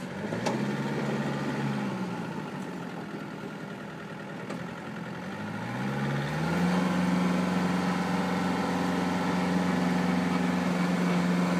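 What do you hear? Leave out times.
Kubota compact tractor's diesel engine running.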